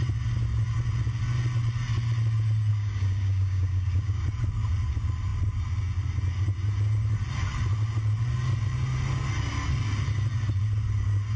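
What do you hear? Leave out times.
A car being driven, heard from a camera mounted under its front end.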